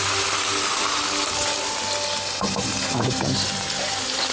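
Lamb shoulder sizzling steadily as it sears in a hot pan with butter, the sizzle starting suddenly as the meat goes in. A few sharp knocks sound about two and a half to three seconds in.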